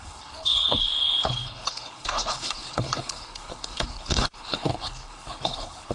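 Referee's whistle blown once briefly about half a second in, then scattered sharp knocks and claps, the loudest a thump just before a sudden cut.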